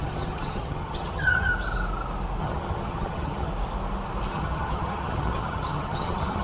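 Forest background with a low steady hum and runs of short high chirps, about five a second at first and sparser later. A brief, faint descending trill comes about one and a half seconds in.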